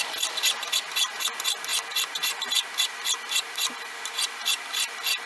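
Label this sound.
file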